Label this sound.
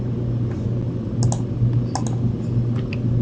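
computer mouse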